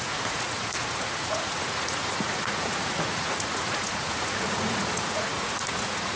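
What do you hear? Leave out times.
A faint, steady hiss with scattered light ticks.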